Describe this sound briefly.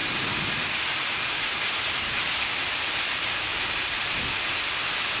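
Torrential rain and storm wind, one steady dense hiss without letup.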